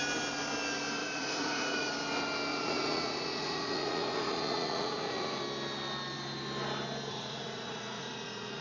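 BAE Hawk T1's Adour turbofan jet engine whining as it winds down after shutdown, its whistling tones sliding steadily lower and the sound slowly fading, over a steady low hum.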